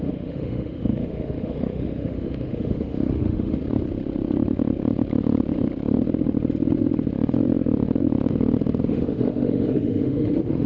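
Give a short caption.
Enduro dirt bike engine running and revving on rough ground, heard from a camera mounted on the bike, its note rising and falling with the throttle over a constant rattle of the chassis.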